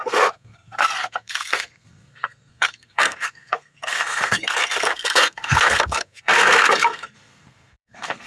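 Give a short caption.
Bamboo being chopped and split with a machete: an irregular string of sharp knocks and cracks.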